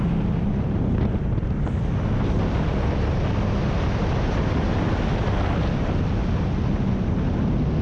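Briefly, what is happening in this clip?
Performance powerboat engines running hard at speed, a loud steady drone, with wind on the microphone and water rushing past the hull.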